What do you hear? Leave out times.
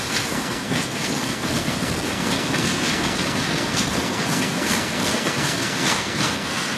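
Freight cars (boxcars, covered hoppers and a tank car) rolling past close by: a steady rolling rumble of steel wheels on rail, with frequent clicks as the wheels cross rail joints.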